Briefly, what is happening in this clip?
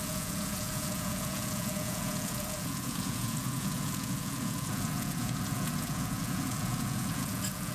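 Beef patties sizzling on a flat-top griddle, a dense steady hiss, over a steady low mechanical drone.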